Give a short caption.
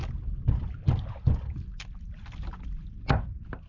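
Knife chopping through fish on a wooden cutting board: about fifteen sharp chops in irregular bunches.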